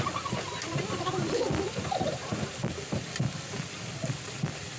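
Pork sizzling on a flat iron griddle, with a few sharp clicks of metal tongs striking the hot plate as the meat is turned. The loudest click comes about halfway through.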